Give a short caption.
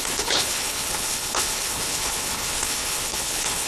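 Computer keyboard being typed on: scattered, irregular key clicks, some in small clusters.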